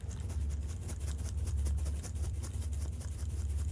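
Fingers rubbing and squeezing a Beanie Baby snowman plush close to the microphone: a rapid run of scratchy fabric-rubbing sounds over a steady low hum.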